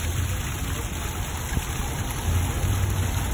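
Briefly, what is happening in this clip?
Water from a rock fountain splashing and pouring steadily, with a low rumble underneath.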